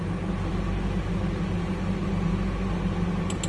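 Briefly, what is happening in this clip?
Steady low hum and hiss of room noise.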